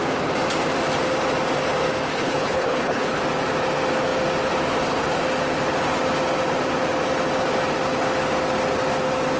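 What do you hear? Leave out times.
Side-mount pull-behind blueberry harvester working along a row while a compact tractor tows it. The engine and the harvesting machinery run together as a steady mechanical din.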